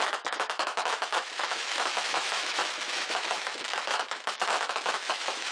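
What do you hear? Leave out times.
Aerial fireworks bursting in a dense, rapid barrage of many small pops and reports.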